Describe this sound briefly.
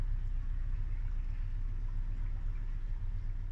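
Narrowboat's engine running steadily with a low, even drone while the boat moves through a brick canal tunnel.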